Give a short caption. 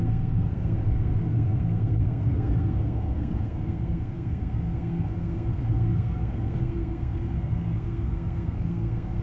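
Boeing 747-400's General Electric engines at takeoff thrust, heard from inside the cabin over the wing through the takeoff roll and liftoff.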